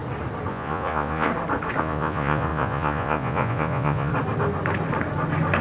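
A Rottweiler panting fast and regularly, open-mouthed.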